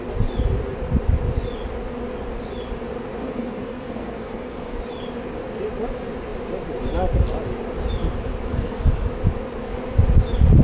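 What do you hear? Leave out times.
A swarm of honeybees buzzing steadily, a mass of bees clustered on a homemade bee trap box.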